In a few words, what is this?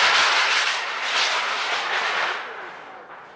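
crowd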